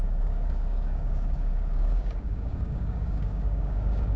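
Semi truck's diesel engine and road noise heard from inside the cab as a loud, steady low rumble.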